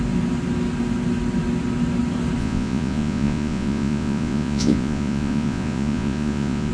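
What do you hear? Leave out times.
Steady machine hum carrying a few level tones.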